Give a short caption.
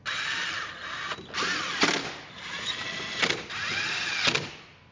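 Cordless drill/driver running bolts into a truck's dash to fasten the lower glove box, in several short runs of the motor whose whine rises and falls, with quieter handling clicks before it starts.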